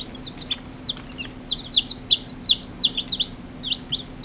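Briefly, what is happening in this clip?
A brood of day-old chicks peeping.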